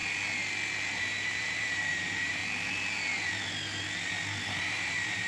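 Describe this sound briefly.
Angle grinder with a sanding disc, mounted as a disc sander, running steadily with a high whine.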